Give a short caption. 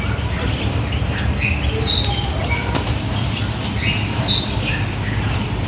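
Small birds chirping in short scattered notes over a steady low hum.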